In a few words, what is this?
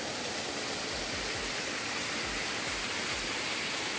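stream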